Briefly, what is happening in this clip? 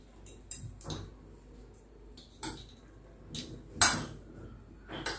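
A metal spoon clinking and scraping against bowls as chaat is scooped from a large bowl into a small one: a scattered series of sharp clinks.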